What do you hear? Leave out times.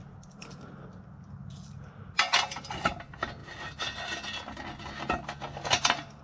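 Loose metal parts clinking and rattling as a bracket, its bolts and hand tools are handled.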